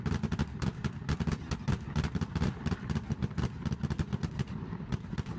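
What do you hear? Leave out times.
Fireworks closing barrage: continuous rapid crackling and popping of aerial shells and ground fountains.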